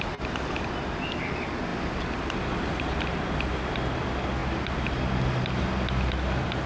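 Steady outdoor background noise, a rumble with a low hum that grows stronger about halfway through. Scattered short, sharp ticks sit over it.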